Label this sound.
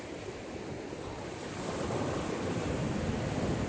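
ocean waves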